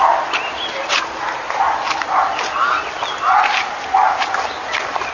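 A dog barking repeatedly at a distance, with short barks coming roughly once a second.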